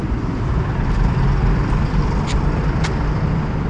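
Steady low rumble of a large vehicle running, with two short sharp clicks about two and a half and three seconds in.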